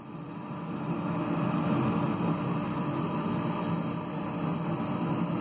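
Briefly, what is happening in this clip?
Wood lathe running steadily with an ash bowl spinning on it: a constant hum under a steady hiss.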